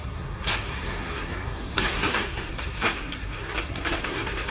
Road construction noise, Traffic Sound, Hot weather